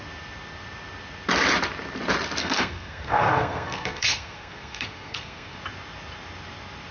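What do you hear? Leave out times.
Small plastic K'nex pieces clicking and clattering as a connector and rod are handled and fitted together.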